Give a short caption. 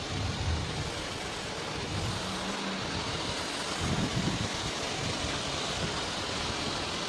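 CNC lathe face-grooving a spinning metal disc under flood coolant: a steady spray hiss over the running machine, with metal chips breaking off.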